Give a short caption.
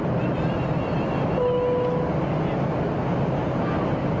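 Steady roar of airliner cabin noise in flight: jet engines and rushing air heard from inside the cabin.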